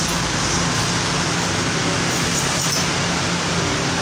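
Steady low room hum, with a few faint, crisp snips of hairdressing scissors cutting a held section of hair, most of them in a quick cluster past the middle.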